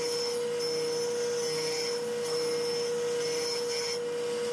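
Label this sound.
table saw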